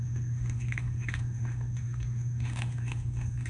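Raccoon drinking at a water tub, making scattered small wet clicks and smacks with its mouth at the water.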